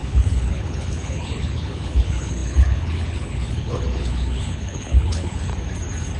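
A loud rushing noise cuts off suddenly just after the start. Then quiet outdoor ambience follows, with faint short high bird chirps and a few low bumps on the microphone.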